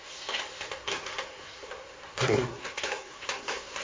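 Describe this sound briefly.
Taro stems being peeled by hand and with a small knife over a stainless-steel sink: scattered soft scraping and tearing, with a few knocks on the sink.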